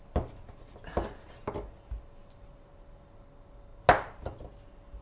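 A large kitchen knife cutting through soft dough and knocking down onto a bamboo cutting board: a few separate dull knocks, with one sharper, louder knock about four seconds in.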